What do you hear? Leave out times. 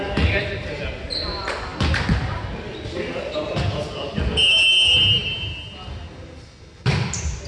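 Indoor basketball game echoing in a gym: the ball is dribbled and bounced on the court in repeated sharp thuds among unintelligible voices of players and onlookers.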